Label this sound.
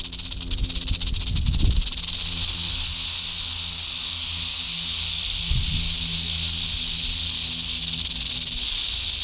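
rattlesnake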